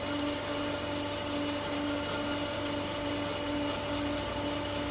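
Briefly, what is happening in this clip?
CNC metal-cutting band saw (332 CNC) running under power with no cut.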